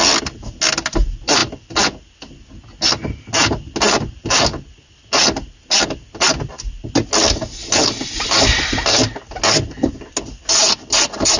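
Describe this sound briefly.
Ratchet wrench with a 7 mm socket clicking in quick repeated strokes as the bolts at the top of a Ford F-150's instrument cluster bezel are loosened.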